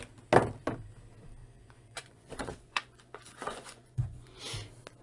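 Clear plastic blister packaging being handled while a small toy crowbar accessory is worked free and set down on a table: a string of light plastic clicks and knocks, with a short crinkly rustle near the end.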